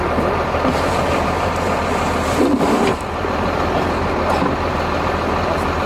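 Farm tractor's diesel engine idling steadily, waiting to lift an engine on its pallet forks, with a brief louder noise about two and a half seconds in.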